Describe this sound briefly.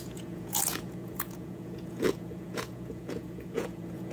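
Tortilla chip loaded with cheesy corn bitten and chewed close to the microphone: a few sharp crunches.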